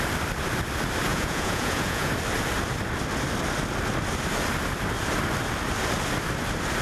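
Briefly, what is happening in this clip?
Steady wind rush on the microphone of a camera mounted on a moving motorcycle at road speed, an even roar heaviest in the low end, with the bike's own running noise lost in it.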